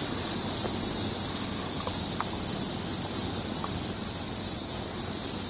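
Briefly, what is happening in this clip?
Steady, high-pitched drone of a summer cicada chorus.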